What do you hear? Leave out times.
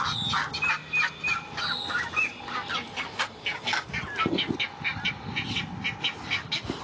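Great egret chicks begging at the nest.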